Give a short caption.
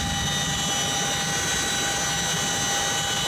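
CH-47 Chinook tandem-rotor helicopter, its twin T55 turboshaft engines and rotors running, heard from inside the cabin with the rear ramp open.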